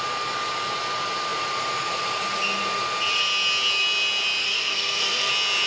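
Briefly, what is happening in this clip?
CNC router spindle cutting aluminium alloy sheet: a steady whirring machine noise with a thin whine.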